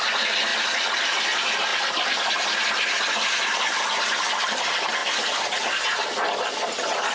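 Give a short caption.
Langmuir Systems Crossfire CNC plasma table cutting 16-gauge steel: the plasma torch arc and its air stream give a loud, steady hiss.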